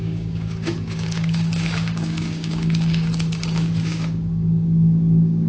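Thin frosted plastic bag crinkling as it is handled and opened. The crinkling stops after about four seconds. A steady low hum runs underneath throughout.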